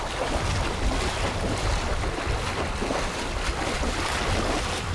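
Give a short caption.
Wind rumbling on the microphone, with water splashing and sloshing in short scattered bursts.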